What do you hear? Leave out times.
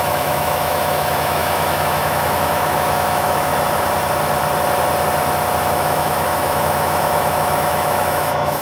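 Bridgeport vertical milling machine running.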